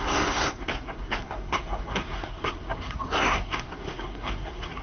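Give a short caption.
Close-up eating of spicy fire-chicken instant noodles with kimchi. Several long slurps of noodles, about six in all, with wet chewing, biting and lip smacks in between.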